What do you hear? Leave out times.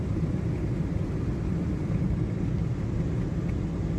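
Steady road and engine noise heard inside a car's cabin while driving at speed, a low rumble that does not change.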